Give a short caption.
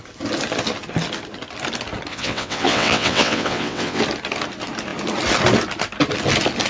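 Thin plastic bag crinkling and rustling as hands handle it inside a cardboard box. Scattered clicks and rubs come first.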